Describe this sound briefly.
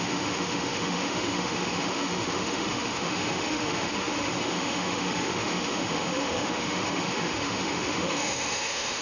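Large log band saw running and cutting lengthwise through a trembesi (rain tree) log on a rail carriage, a steady sawing noise.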